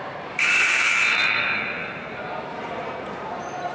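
A loud game-stopping signal, a steady blast about a second long, sounds about half a second in and dies away in the gym's echo, over a steady murmur of crowd chatter.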